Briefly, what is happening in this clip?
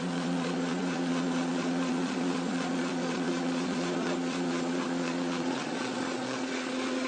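Electric blender motor running steadily, blending watermelon into juice.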